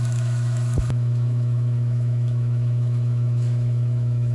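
A steady low hum throughout, with gizzard shad faintly sizzling in an oiled frying pan for the first second. A sharp click about a second in, after which the sizzle drops away and only the hum remains.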